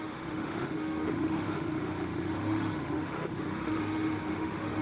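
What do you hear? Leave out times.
Small motorcycle engine running steadily while riding along a dirt track, its pitch wavering slightly with the throttle.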